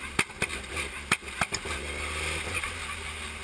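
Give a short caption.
Formula 3 single-seater race car engine heard from the cockpit, revving repeatedly with rising pitch as it accelerates through the gears.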